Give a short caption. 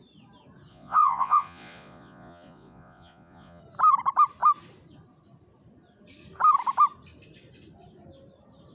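Zebra dove cooing: fast runs of soft staccato coos. It starts with two long trilled phrases.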